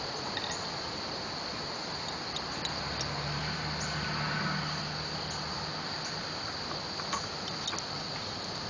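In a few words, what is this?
insects and bird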